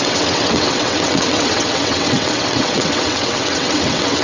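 6.4-litre Hemi gasoline V8 of a 2015 Ram 3500 idling steadily, heard up close in the engine bay. The engine is still warming up, its thermostat not yet open.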